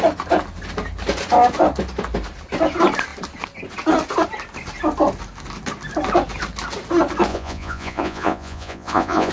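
A flock of chickens clucking in short, repeated calls as they feed, with light taps of beaks pecking pellets from a plastic feeder pan.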